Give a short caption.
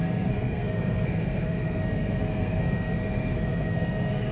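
Helicopter in steady cruising flight, heard from inside the cabin: a constant loud drone with a fast low throb and two steady whining tones, one mid and one high.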